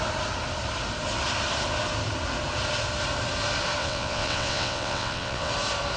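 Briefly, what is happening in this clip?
Biman Boeing 787-8 Dreamliner's twin turbofan engines spooling up to takeoff thrust on the takeoff roll.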